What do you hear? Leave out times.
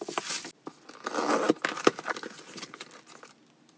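Plastic bubble wrap crinkling and being torn open as packages are unwrapped by hand, with many small sharp crackles, along with cardboard box flaps being handled.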